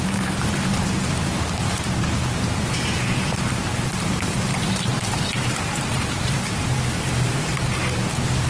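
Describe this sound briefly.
Sparse, irregular light crackles and ticks of dry grass as a California kingsnake crawls through it, over a low steady hum.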